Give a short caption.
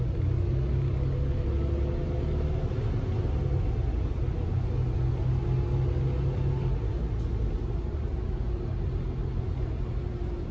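Dublin Bus AX615 double-decker's diesel engine and drivetrain, heard from inside the bus as it drives: a steady low rumble with road noise.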